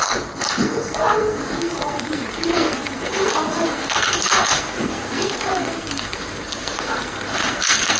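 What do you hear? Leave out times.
Plastic Rubik's Cube layers being twisted quickly by hand.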